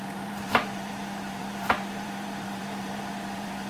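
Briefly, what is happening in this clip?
Empty nonstick frying pan heating on a gas burner, giving sharp, irregular ticks.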